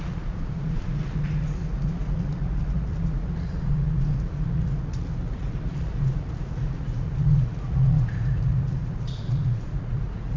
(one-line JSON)
{"title": "Punto Franco Nord, house, Trieste, Italy - somewhere inside, drops", "date": "2013-09-11 16:11:00", "latitude": "45.67", "longitude": "13.76", "altitude": "3", "timezone": "Europe/Rome"}